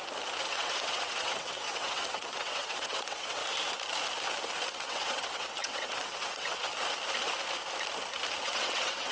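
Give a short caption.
Steady rain falling on a car, with tyre noise from the wet road, heard from inside the moving car.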